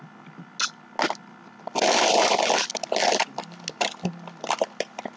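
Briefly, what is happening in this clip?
Crackling and crunching handling noise close to the microphone: three sharp cracks.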